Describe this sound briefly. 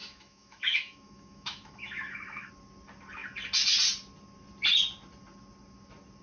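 A pet parrot calling in a string of short chirps and squawks.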